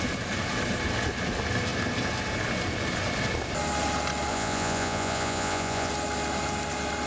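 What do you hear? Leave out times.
PMC self-propelled pea viners running while harvesting: a steady machine drone with a hum of engine tones. The sound changes suddenly several times, as the shots change.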